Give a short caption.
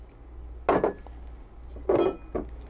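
A clear glass canister body and its packaging being handled.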